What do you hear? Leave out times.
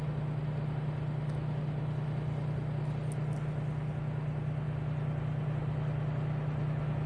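Heavy truck's diesel engine running at a steady, unchanging pitch, a loud low hum.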